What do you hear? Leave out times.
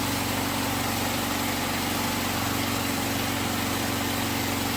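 Norwood LumberMate LM30 portable band sawmill running, its small gas engine driving the band blade as the saw head moves along a log through a cut.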